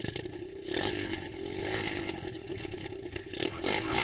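Motocross bike engines idling, with throttle blips that make the pitch rise and fall a few times.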